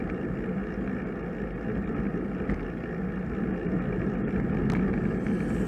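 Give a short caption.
Steady rush of wind and tyre noise from a moving bicycle, heard through the camera riding along.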